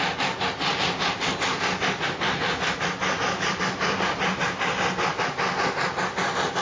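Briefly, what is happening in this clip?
Small industrial steam locomotive working toward the listener, its exhaust chuffing in a steady, rapid beat with steam hiss, growing steadily louder as it approaches.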